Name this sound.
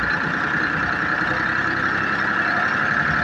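tractor engine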